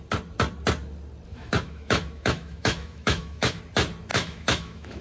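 Hammer tapping a push-on wheel cap onto the axle of a Weber kettle grill, sharp ringing blows: four quick strikes, a short pause, then about nine more at a steady pace of roughly three a second.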